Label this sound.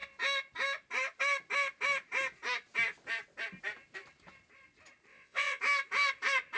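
duck call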